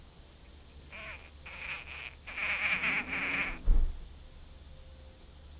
blue mud-dauber wasp
These mud daubers are plentiful around here. This one is building a nest in the garage. I'm sure it'll be packed with spider meals very soon.
Sphecidae, buzzing, wasp, building, Mud-dauber, working, Crabronidae, dirt-dauber, insect, nest